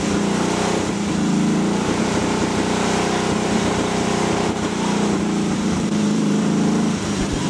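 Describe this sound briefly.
Small button accordion being played.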